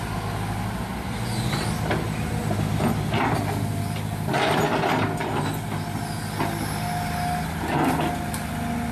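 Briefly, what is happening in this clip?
Kobelco Yutani SK045 excavator running steadily, with a thin whine that comes and goes as the arm works.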